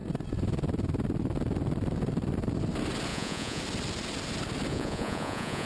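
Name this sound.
helicopter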